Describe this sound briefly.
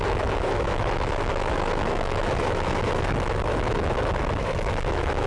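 Steady noise of a rescue helicopter hovering overhead, its rotor and engines running.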